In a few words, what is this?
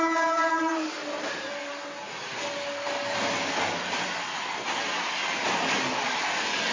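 passing train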